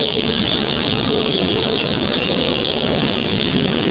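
Insect chorus chirring steadily and high-pitched, with no pauses.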